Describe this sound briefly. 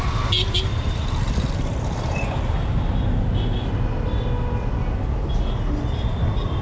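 Street traffic: cars passing with a steady low rumble.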